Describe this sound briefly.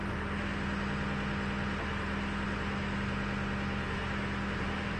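A warning beeper sounds in short beeps.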